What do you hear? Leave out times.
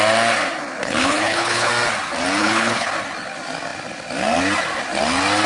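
Backpack leaf blower's small two-stroke engine revved up and down over and over, its pitch swinging as the throttle is worked.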